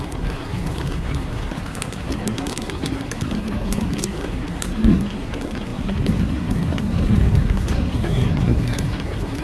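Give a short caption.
Steady rain falling, with thunder rumbling.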